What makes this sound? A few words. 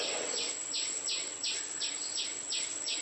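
insects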